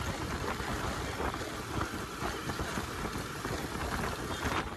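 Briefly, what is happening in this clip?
Wind buffeting the microphone on a moving TVS motorcycle, a loud, unsteady rush, with the bike's engine running beneath it.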